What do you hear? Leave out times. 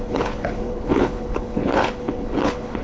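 Matcha shaved ice being chewed and crunched right at a clip-on microphone.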